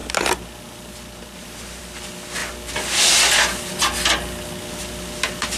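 Handling noise: scattered light clicks and knocks, with a brief scraping rustle about three seconds in, as the fan's power cord and plug are gathered up by hand.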